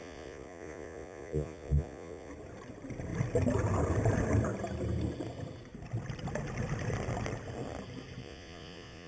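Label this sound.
scuba regulator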